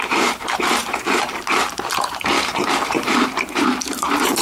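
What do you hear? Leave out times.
Close-miked chewing of Oreo O's cereal in milk: loud, dense crunching, the cereal still crisp.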